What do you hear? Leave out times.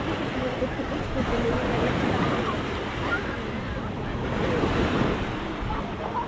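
Small sea waves breaking and washing up over a shingle beach, with the background chatter of many bathers and some wind on the microphone.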